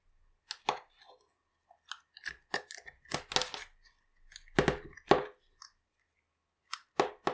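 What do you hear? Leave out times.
Clear slime being pressed, poked and kneaded by hand, giving irregular sticky squelches and sharp clicks in clusters.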